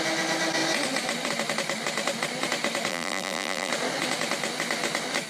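Nerf Rival Prometheus flywheel blaster: its motor-driven flywheels spin with a steady whine, then about half a second in it fires full auto, a rapid string of shots with two short breaks. The firing stops near the end and the flywheel whine falls in pitch as they wind down.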